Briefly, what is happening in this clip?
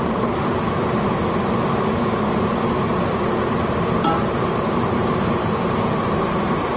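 Wooden spoon stirring ground meat in a stainless steel pot, with a few sharp knocks of the spoon against the pot.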